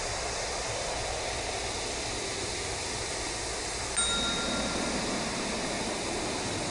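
Steady rushing hiss like white noise, with a single bright chime struck about three and a half seconds in, its ringing dying away over about a second.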